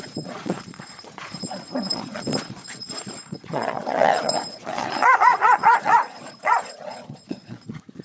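Dogs jostling, with a rough noisy outburst about four seconds in, then a dog giving a quick string of short, high-pitched yips, about eight in a second, and one more shortly after.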